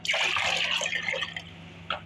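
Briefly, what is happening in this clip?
Water poured from a jug into a pot of yogurt and gram-flour batter.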